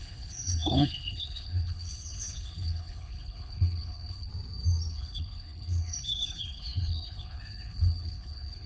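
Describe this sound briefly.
Forest ambience: scattered short bird chirps over a steady high insect drone.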